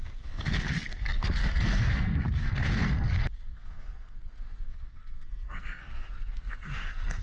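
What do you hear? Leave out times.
Water splashing and sloshing around a surfboard as a surfer paddles through shorebreak, picked up close by a mouth-held action camera at the water's surface, over a steady low rumble.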